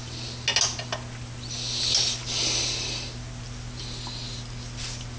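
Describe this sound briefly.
Metal clinks and taps of a wrench and nuts on the threaded end of a clutch cable at the clutch fork as a locknut is tightened down against the adjusting nut.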